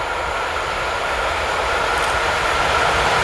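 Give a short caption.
Siemens EuroSprinter ES 64 F4 electric locomotive hauling a container freight train, approaching and growing steadily louder, a rumbling rush of wheels on rail with a steady whine over it.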